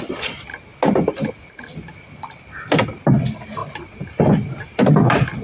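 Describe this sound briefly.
A hooked mangrove jack splashing at the surface beside a small boat as it is fought on a rod.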